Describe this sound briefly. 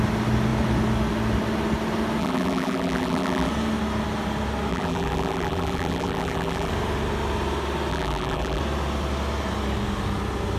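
Diesel engine of an Ajax Argo self-loading concrete mixer running steadily under load.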